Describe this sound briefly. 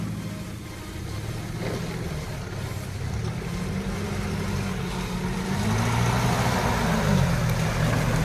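Engines of small off-road 4x4s, a Suzuki Jimny among them, driving past one after another.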